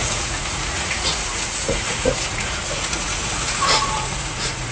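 Chicken-heart skewers sizzling over a charcoal fire, with a steady hiss and scattered small crackles and pops.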